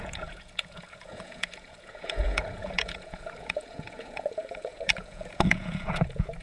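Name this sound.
water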